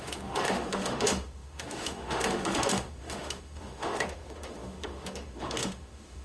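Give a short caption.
Chinese hand-crank leather patcher (shoe repair) sewing machine being cranked by hand to stitch leather.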